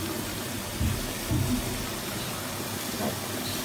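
Sliced onions and whole spices frying in oil in an aluminium pot, a steady sizzle, with a couple of soft knocks between one and two seconds in.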